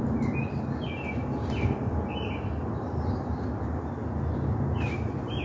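Short bird chirps, several scattered in quick succession and a couple more near the end, over steady low outdoor background noise.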